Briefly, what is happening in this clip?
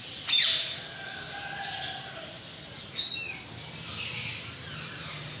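Birds chirping and squawking, many short high calls scattered over a steady low hum.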